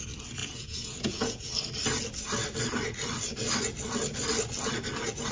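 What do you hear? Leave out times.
Cruwear steel knife blade stroked back and forth across a coarse 240-grit resin-bonded diamond waterstone: a scratchy rasp in short, quick, evenly repeated strokes as the edge is ground toward an apex.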